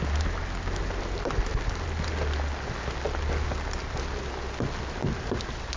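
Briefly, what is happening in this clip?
Steady rain falling, with scattered sharp drip hits.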